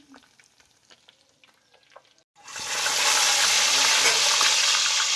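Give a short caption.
A few faint clicks.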